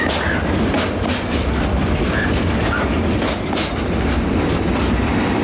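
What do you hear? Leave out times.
Container wagons of an intermodal freight train rolling past close by, their wheels clattering rhythmically over rail joints.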